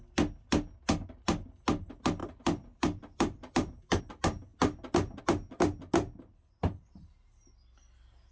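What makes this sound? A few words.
hammer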